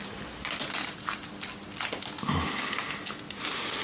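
Hands crumbling potting compost into a small plant pot over a paper sheet: faint scattered rustles and small crackles.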